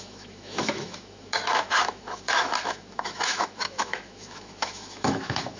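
Hands handling the plastic LCD monitor of a video doorbell kit on a wooden table: irregular clicks, taps and rubbing as it is turned over and set down.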